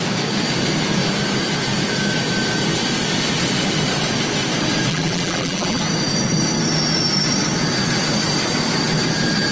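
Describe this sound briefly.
CFS Optiflour flour-dusting machine running: a steady mechanical whirring hum with a constant high-pitched whine over it.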